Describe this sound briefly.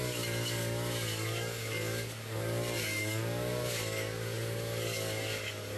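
A small engine running steadily, its pitch wavering up and down.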